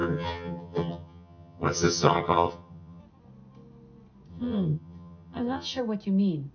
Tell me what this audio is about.
Speech > Solo speech
Alexa confused/Lying about instructions and liking Jazz, recorded on iPhone16